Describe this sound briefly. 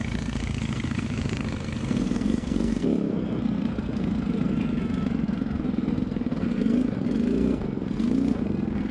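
Quad bike (ATV) engine running on a dirt trail.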